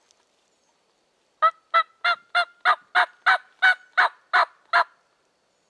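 A series of about eleven loud turkey yelps, evenly spaced at about three a second and lasting some three and a half seconds.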